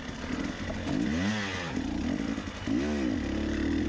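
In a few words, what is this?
dirt bike engine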